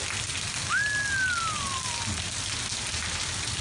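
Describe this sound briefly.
Steady heavy rain falling as a hailstorm lets up, with scattered sharp ticks of hailstones striking.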